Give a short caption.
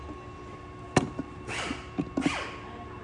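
Metal parts knocking and clinking in irregular clusters as a cycloidal pinwheel reducer is assembled by hand, a gasket laid on and the cast output housing set down over the pins, with a steady hum behind.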